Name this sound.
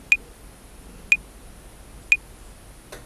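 washing machine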